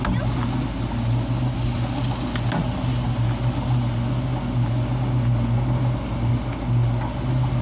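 A machine running with a steady low hum, with two sharp clicks, one just after the start and one about three seconds in.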